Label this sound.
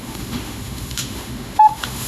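barcode scanner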